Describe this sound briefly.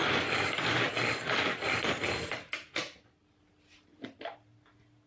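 Manual pull-cord food chopper worked in quick repeated pulls.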